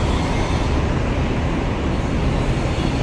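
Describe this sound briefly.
Steady city street traffic: a continuous hum and low rumble of passing cars and trucks.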